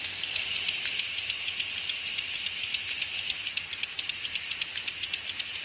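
A Stuart model boiler feed pump running off its hose supply: a steady hiss of exhaust with an even, sharp click a few times a second as the small piston strokes.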